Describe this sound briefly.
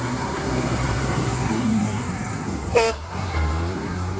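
Diesel trucks running past on a road, one after another.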